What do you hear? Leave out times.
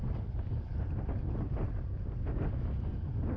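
Wind buffeting the microphone on a boat at sea: a loud, steady low rumble.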